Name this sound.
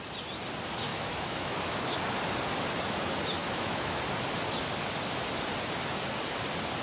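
noise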